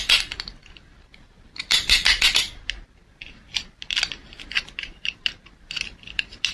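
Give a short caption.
Small hard plastic doll parts clicking, clinking and rattling as they are handled, in quick trains of taps with one longer dense stretch of clatter.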